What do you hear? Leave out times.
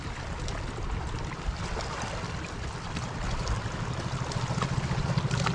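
A small boat's engine running.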